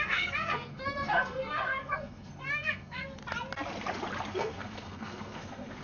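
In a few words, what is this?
child, wading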